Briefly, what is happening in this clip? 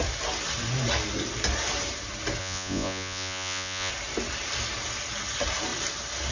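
Green bell peppers and onions sizzling steadily in a frying pan as a spatula stirs and tosses them, with irregular light scrapes and taps of the spatula against the pan.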